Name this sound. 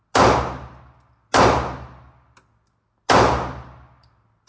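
pistol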